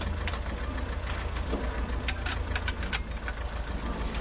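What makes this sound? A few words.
tractor engine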